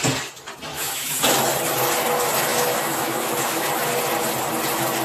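Shower running: a steady hiss of spraying water with a faint hum under it, growing louder about one and a half seconds in and cut off abruptly near the end.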